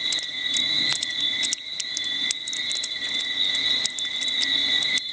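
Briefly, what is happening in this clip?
Chorus of insects: a steady high trilling on two constant pitches.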